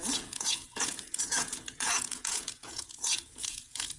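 A spoon scraping and stirring grated coconut, shallots and garlic around an aluminium kadai as they roast, in quick irregular strokes about three a second.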